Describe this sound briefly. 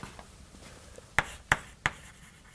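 Chalk writing on a blackboard.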